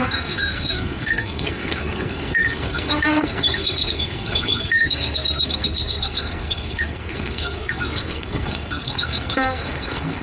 Unnamed Road, Les Monts d'Aunay, France - Goats and bell on the Montpinçon
Peaceful weather on the highest point of Calvados
ORTF
Tascam DR100MK3
Lom Usi Pro.
Normandie, France métropolitaine, France